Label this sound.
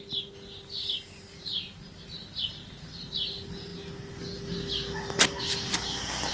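bird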